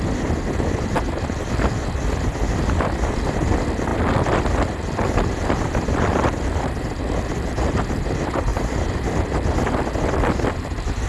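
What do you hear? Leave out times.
Wind buffeting the microphone over the steady rumble of a moving train, as heard from its open window.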